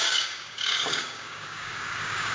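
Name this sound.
table saw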